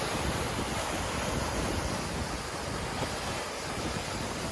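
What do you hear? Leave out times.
Ocean surf breaking and washing over a rocky shore in a steady rush.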